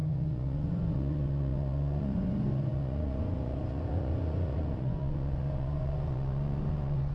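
Swapped-in 5.7 Hemi V8 in a 1968 Dodge Charger running steadily with no revving, its pitch wavering slightly.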